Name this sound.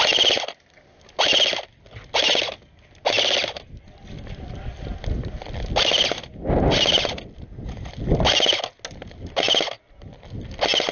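airsoft gun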